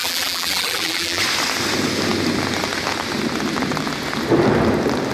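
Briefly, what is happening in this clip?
Rain falling on a wet city street, a steady hiss.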